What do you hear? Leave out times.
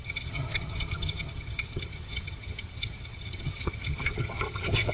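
Underwater sound picked up by a diving camera.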